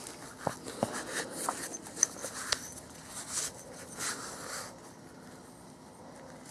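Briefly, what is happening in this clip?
Blue paper shop towel rustling and rubbing as a metal coolant hose neck is wiped clean by hand, with scattered small clicks and scuffs.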